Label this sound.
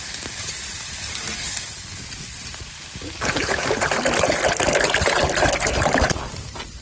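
sizzling steak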